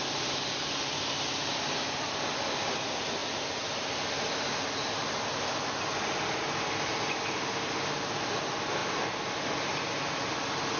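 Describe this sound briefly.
Steady, loud running noise of a glass-bottle beer filling line: conveyors and filling machinery, with a few faint steady tones under the din.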